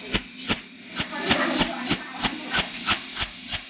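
Cold welding machine firing short welding pulses through its torch, a steady series of sharp clicks about three a second, each pulse laying one scale of a fish-scale weld bead along a thin metal edge.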